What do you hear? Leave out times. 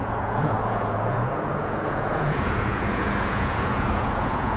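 Steady outdoor background with distant traffic.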